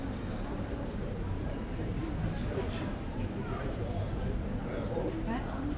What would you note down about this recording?
in a street cafe, after many km on a bike, enjoying the murmur and relaxed atmosphere in Slovenska street. (SD 702 DPA4060)